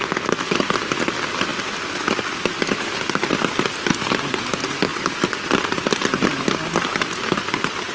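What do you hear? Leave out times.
Heavy rain falling steadily, a dense patter of drops.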